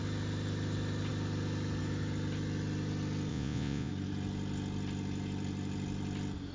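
Supercharged Honda K-series four-cylinder in a Civic Si, running on its first start after the build, open header with no exhaust fitted. It idles steadily, dips slightly about four seconds in, then winds down and stops near the end.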